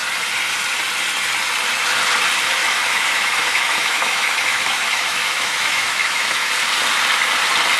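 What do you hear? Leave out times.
Veal escalopes sizzling as they sear in butter and oil that has been heated until its foaming died down: a steady, loud frying hiss.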